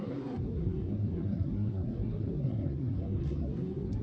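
Steady low rumble of a jet airliner cabin in flight: engine and airflow noise. About half a second in it turns deeper, with the higher hiss dropping away.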